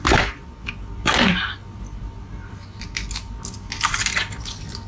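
Red plastic ice-pop mold being squeezed and twisted to free frozen ice pops: two sharp cracks about a second apart as the frozen pops break loose from the mold walls, then a few faint clicks.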